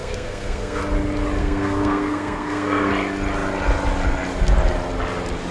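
A steady engine drone holding several even pitches, swelling slightly around the middle.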